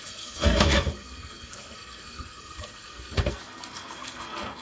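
Kitchen faucet running, its stream filling a glass vase in a stainless-steel sink, with two loud knocks about a second in and about three and a half seconds in.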